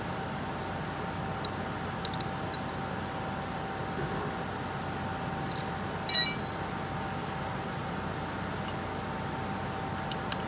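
A steel combination wrench set down on a concrete floor: one sharp metallic clang a little past halfway, ringing briefly with a high bell-like tone. Light clicks of steel tools and bolts being handled come before and after it, over a steady faint hum.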